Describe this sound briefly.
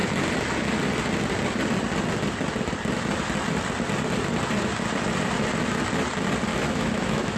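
Massed fireworks and firecrackers going off in a dense, unbroken barrage, the bangs following so closely that they merge into one continuous crackle.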